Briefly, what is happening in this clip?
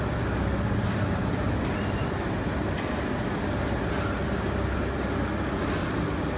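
Steady mechanical rumble and hum, like heavy machinery or vehicles running, with no pauses or sudden events.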